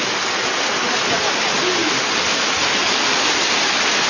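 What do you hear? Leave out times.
Waterfall: a loud, steady rush of falling water.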